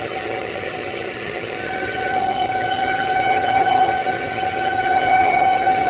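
A distant approaching train sounds as a single steady, whistle-like tone. It swells about one and a half seconds in and holds for about four seconds. A high, rapidly repeated chirping trill runs over it.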